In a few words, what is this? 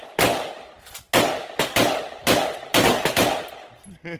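rifle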